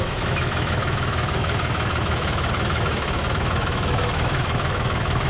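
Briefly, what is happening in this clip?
John Deere 5065E tractor's three-cylinder diesel engine running steadily as the tractor drives along, heard from the operator's seat.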